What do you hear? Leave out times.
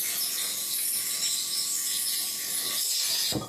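Air plasma cutter cutting through steel plate: a loud, steady hiss of the arc and air jet.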